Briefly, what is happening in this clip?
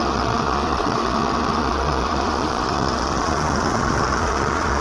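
Diesel engines of an excavator and a dump truck running steadily.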